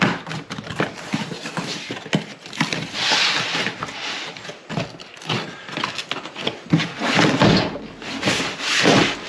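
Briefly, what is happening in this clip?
Unpacking a boxed camp stove: cardboard flaps and packing pieces rustling and scraping, the box and stove thunking on a wooden table, and a plastic bag crinkling as it is pulled off. The handling noises come in irregular bursts.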